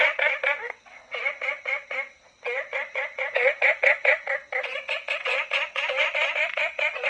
綠屋民宿, 桃米里 Taiwan - Frogs chirping
Frogs chirping, Ecological pool
Zoom H2n MS+XY